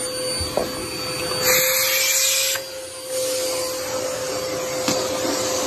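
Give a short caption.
Upright vacuum cleaner running over carpet, a steady motor whine over the rush of air.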